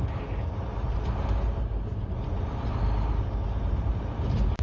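Semi-truck driving on the highway: a steady, loud low rumble of engine and road noise, with a momentary dropout just before the end.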